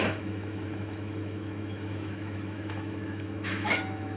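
A single sharp metallic knock just after the start, with a short ring: a steel pan tapping the rim of a steel pot as the last of the rasam is poured. Under it runs a steady low hum, with a fainter clink near the end.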